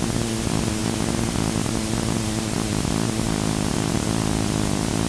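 Single-seat light aircraft's engine and propeller running at low power during the landing rollout: a steady, even drone.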